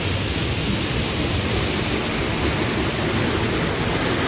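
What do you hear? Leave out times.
Waterfall heard from close beside the falling water: a loud, steady rushing roar.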